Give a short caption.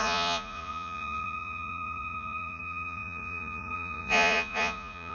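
FDNY fire truck air horns blasting almost without let-up, a loud chord with many brief breaks, over the truck's siren.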